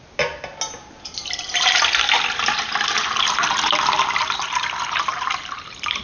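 Water poured from a glass measuring cup into a metal backpacking cook pot. A few clicks come first, then a steady splashing pour of about four seconds, which ends with a click.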